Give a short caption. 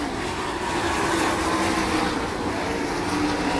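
Pack of 410 sprint cars' V8 engines running laps on a dirt oval, a continuous loud engine howl whose pitch keeps rising and falling as the cars accelerate and lift around the track.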